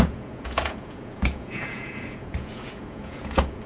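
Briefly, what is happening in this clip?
Scattered light clicks and taps of hard plastic card holders being handled, picked up and set against each other and the table, with a short sliding scrape a little before the midpoint.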